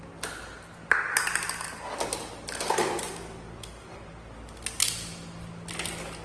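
Hard plastic toys clattering and knocking together in a toy dump truck's bed as a baby monkey rummages through them, in about five short bursts of clicks and rattles.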